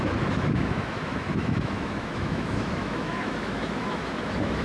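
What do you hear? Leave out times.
Outdoor street background noise.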